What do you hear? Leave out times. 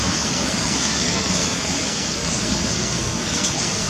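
Steady low rumbling background noise, even throughout, with no distinct calls or knocks standing out.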